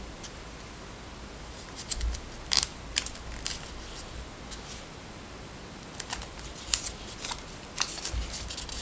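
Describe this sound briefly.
Printed origami paper crinkling and creasing under the fingers as a small paper owl is folded and pressed flat.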